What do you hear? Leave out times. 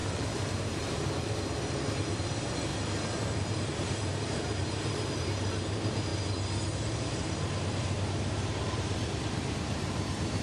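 Loaded steel coil freight train rolling past close by, working upgrade.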